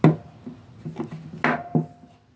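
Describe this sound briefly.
Salvaged cylindrical battery cells handled on a wooden tabletop: irregular knocks and clicks as the metal cells are set down and stood upright, two of them with a brief ring, and rubbing and scraping between.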